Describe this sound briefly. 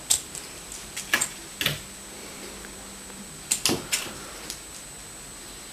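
A cat's paws slapping and scrabbling against a wall and landing as it leaps at a spot of light.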